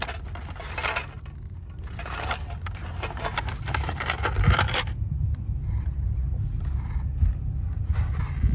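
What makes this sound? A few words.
scraping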